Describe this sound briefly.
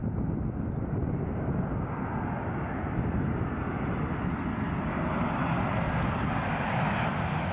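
Twin-engine jet airliner on final approach passing low overhead.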